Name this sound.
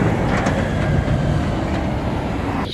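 tractor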